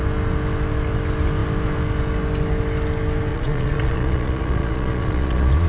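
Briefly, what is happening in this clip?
An electric pump hums steadily over a low rumble, with a few small water drips and splashes on top.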